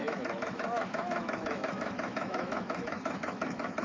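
Tractor's diesel engine running steadily under load with a fast, even knocking beat.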